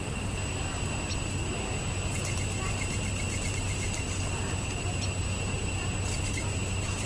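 Small songbird calling: a series of short, evenly spaced high notes lasting about two seconds, starting about two and a half seconds in, with a couple of single brief chirps either side, over a steady background hiss and hum.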